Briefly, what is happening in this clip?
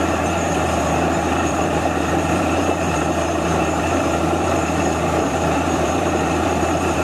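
Truck-mounted borewell drilling rig running steadily as it drills, with compressed air blowing wet rock cuttings out of the borehole. The machine sound is loud and unbroken, with a deep hum beneath a hissing rush.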